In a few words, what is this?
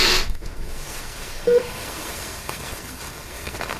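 sniff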